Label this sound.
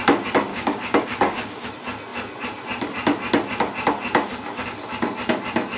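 power hammer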